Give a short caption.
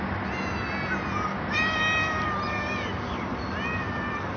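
Cats meowing, about five separate meows.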